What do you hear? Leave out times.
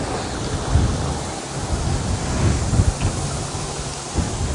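Wind buffeting a moving microphone as it travels at wheel height with a riding electric unicycle, making an uneven low rumble with gusty thumps.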